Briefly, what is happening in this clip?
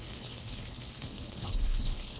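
Sliced green chillies frying in a non-stick pan, a steady crackling sizzle. A wooden spatula scrapes and knocks against the pan now and then as they are stirred.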